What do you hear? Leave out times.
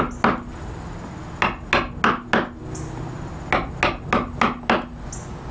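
Carving gouge tapped with a mallet into an oak board, sharp wooden knocks in short runs of three to five strikes with pauses between, each run setting a row of small curved gouge cuts.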